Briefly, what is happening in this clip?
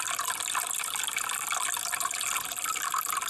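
Steady, unbroken rush of flowing, splashing water, bright and hissy with little deep rumble.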